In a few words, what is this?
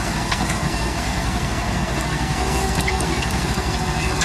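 forwarder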